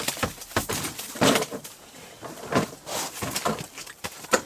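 Irregular rustling, scraping and knocking of a person moving about and handling gear close to the microphone, with a quick run of sharp clicks and scuffs.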